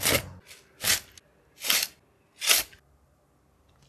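A flat garden spade cutting into lawn turf and soil: four short scraping cuts, a little under a second apart.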